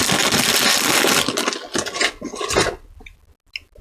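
A crinkly plastic snack bag of Flamin' Hot Funyuns being handled, crackling steadily for about a second and a half, then a few softer rustles.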